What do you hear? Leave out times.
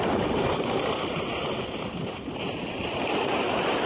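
Skis sliding and scraping over packed snow, with wind rushing across the microphone during the descent.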